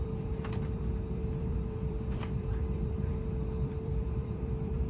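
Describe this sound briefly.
Airbus A320neo's Pratt & Whitney geared turbofan engines running at taxi power, heard inside the cabin over the wing: a loud, steady low rumble with a constant hum, and a few faint clicks.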